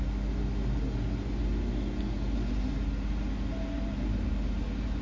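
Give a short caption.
Steady low background rumble with a constant hum.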